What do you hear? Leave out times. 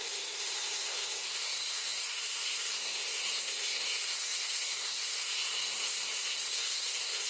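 Cordless Hilti angle grinder with a diamond disc cutting granite.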